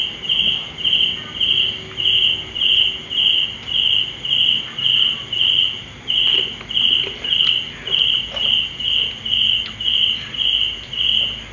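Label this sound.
insect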